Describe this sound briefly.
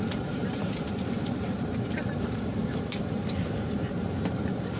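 Portable butane cassette gas stove burning steadily under a pot of stew at a rolling boil, a continuous low rushing rumble. A few sharp taps or clicks come over it.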